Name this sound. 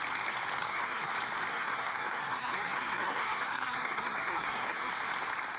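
applause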